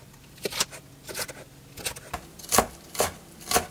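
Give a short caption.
Knife mincing red and green chili peppers on an end-grain wooden cutting board.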